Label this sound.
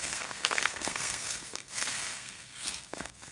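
paper wrapping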